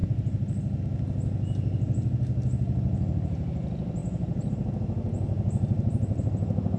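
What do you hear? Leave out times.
Bell UH-1 Huey helicopter's two-bladed main rotor beating with a rapid low blade slap.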